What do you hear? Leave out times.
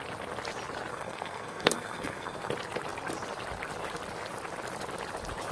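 Coconut milk bubbling and hissing as it simmers around horn snails in a pot, with a few sharp ticks.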